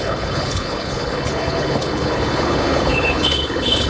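Busy street traffic with vehicle engines running steadily. Near the end come a few short high tones.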